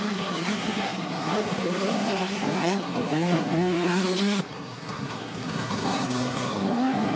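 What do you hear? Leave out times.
Several 125cc two-stroke motocross bike engines revving up and down as they ride the track, their pitches rising and falling over one another.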